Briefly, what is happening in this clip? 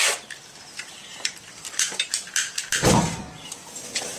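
Aerosol can of engine starting fluid (ether) sprayed in repeated short hissing bursts into the gap between a lawn tractor turf tire's bead and its rim.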